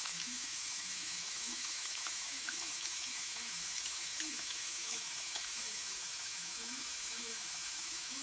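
Tap water running steadily into a sink while wet, soapy hands rub body wash into a lather, with small wet clicks and squishes.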